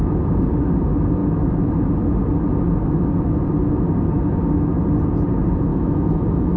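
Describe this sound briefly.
Steady cabin noise inside an Airbus A320neo airliner, an even engine and airflow rush with a constant low hum.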